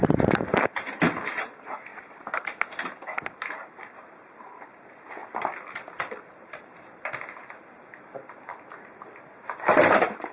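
A dog's claws scrabbling and tapping on an aluminium storage box as it jumps up and paws at a ball on the lid: irregular clicks and scrapes, with one loud thump about ten seconds in.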